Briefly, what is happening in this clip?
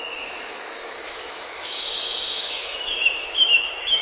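Birds chirping and singing over a steady hiss.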